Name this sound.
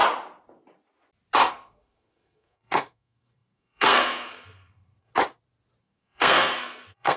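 hand clap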